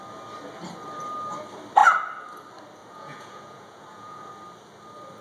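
Puppies playing, with one puppy giving a single loud, sharp bark about one and a half seconds in. A faint high steady tone comes and goes several times behind it.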